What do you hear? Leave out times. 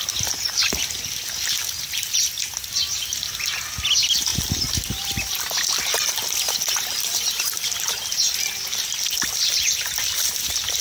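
Ducklings peeping in short high calls, with small splashes and taps as they paddle in a shallow tub of water.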